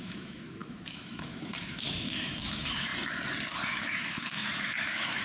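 Audience applauding, a dense patter of many hands clapping that builds about one and a half seconds in.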